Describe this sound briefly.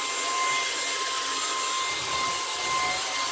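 Lupe Pure cordless stick vacuum running on a hard floor: a steady high motor whine over a constant rushing hiss of air.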